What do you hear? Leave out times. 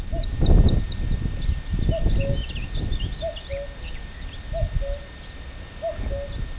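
Male common cuckoo calling its two-note 'cu-coo'.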